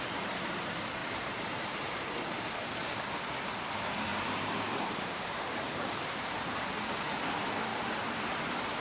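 Heavy rain pouring onto a flooded street in a loud, steady hiss.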